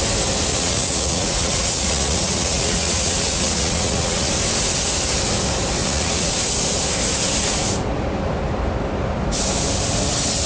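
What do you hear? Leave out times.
Gravity-feed paint spray gun hissing steadily as it sprays a coat of dark paint onto a car, over a steady low rumble.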